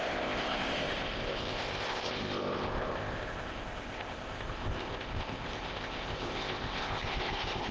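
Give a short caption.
Vintage farm tractors in a parade line driving by one after another.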